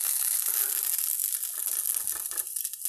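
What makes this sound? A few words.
plastic packaging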